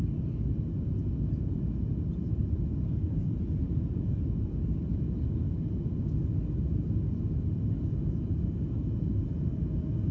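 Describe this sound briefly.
Cabin noise of a Boeing 737 MAX 8 climbing after takeoff: a steady low rumble of its CFM LEAP-1B engines and the airflow, with a faint thin whine held above it.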